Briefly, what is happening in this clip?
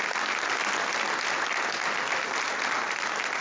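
Audience applauding.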